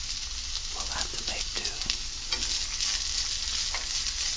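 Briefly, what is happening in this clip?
Food frying in butter in a skillet: a steady sizzle peppered with small pops and crackles.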